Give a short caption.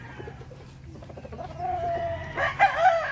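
A rooster crowing.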